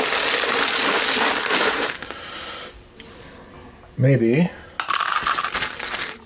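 A jarful of small metal screws poured out onto a workbench: a dense jingling clatter that dies away about one and a half seconds in. Near the end, scattered light clinks as fingers sort through the pile of screws.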